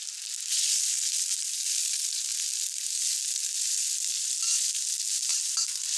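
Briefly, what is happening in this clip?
Sliced onion, green onion and mushrooms frying in hot oil in a wok.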